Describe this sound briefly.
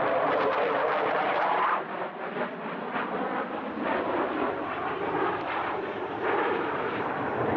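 Eurofighter Typhoon jet fighter flying a display pass overhead, its twin jet engines giving a loud, continuous rushing roar whose pitch glides as it moves.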